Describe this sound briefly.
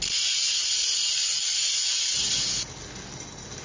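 Plastic bag of dried lemongrass herbs and bath salt rustling as the mix is tipped and poured into a glass jar.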